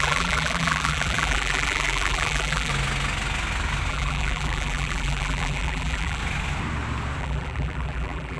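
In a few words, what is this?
truck engine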